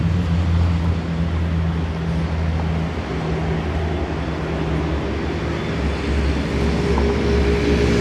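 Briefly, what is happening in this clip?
Road traffic passing close by on an avenue: vehicle engines rising and falling as they go past.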